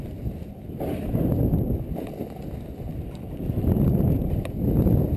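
Snowboard riding through soft snow, the board's base and edges making a low rushing scrape that swells and fades with each turn, every second or two.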